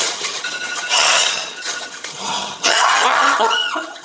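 People laughing hard in two loud, breathy bursts, about a second in and again about three seconds in.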